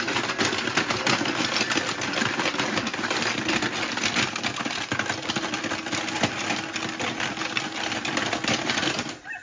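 Plastic baby activity toy shaken and rattled hard, a dense rapid clatter that keeps up and then stops suddenly about nine seconds in.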